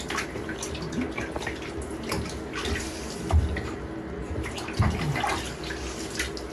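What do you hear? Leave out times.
Small irregular splashes and drips of bathwater in a plastic infant bathtub as a hand scoops water over a baby, with a few soft low bumps.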